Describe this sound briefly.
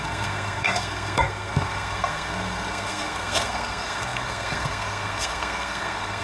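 Tomato and scrambled egg being stirred and scraped around a nonstick frying pan with a silicone spatula, with a light sizzle.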